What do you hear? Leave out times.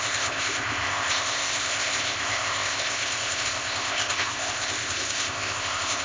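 Piezo vibratory bowl feeder running steadily: a constant low hum with the dense metallic chatter of domed metal parts rattling against each other and the steel bowl as they climb the spiral track.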